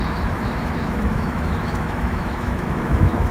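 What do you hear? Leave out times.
Steady rain with a few sharp taps of drops, over a low steady rumble.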